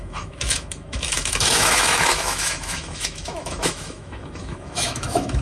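Scattered clicks and, about two seconds in, a short rattling clatter of small hard objects.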